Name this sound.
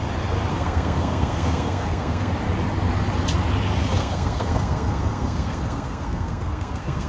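motor vehicle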